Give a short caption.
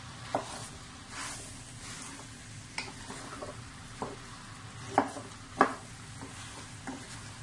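Wooden spatula stirring and scraping diced potato, carrot and minced chicken around a stainless steel pot.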